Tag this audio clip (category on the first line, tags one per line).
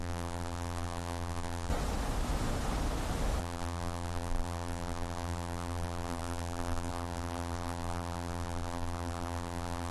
Soundscapes > Nature
Dendrophone
phenological-recording
soundscape
data-to-sound
field-recording
alice-holt-forest
modified-soundscape
weather-data
artistic-intervention
sound-installation
nature
raspberry-pi
natural-soundscape